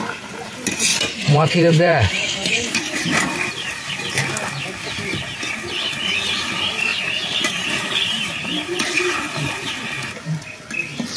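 Long metal spatula scraping and stirring rice in an iron kadai over a wood fire, with a light sizzle. About one and a half seconds in, a short loud call with a falling pitch cuts through.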